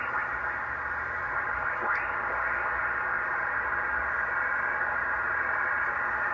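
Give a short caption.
Hallicrafters FPM-300 transceiver's receiver on the 15-meter band, played through a speaker: a steady hiss of band noise, with three brief whistles that slide in pitch as the tuning dial sweeps across signals. The lively band noise shows the band is no longer deaf, its T403 premixer transformer freshly peaked.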